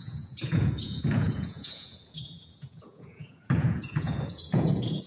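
A basketball bouncing on the court during play, as a string of irregular thumps with short high-pitched squeaks over them.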